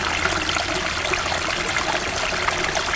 Sainte-Énimie, France - Stream
After an horrible night in the tempest, a peaceful little stream, hurtling the mountain.
5 March 2015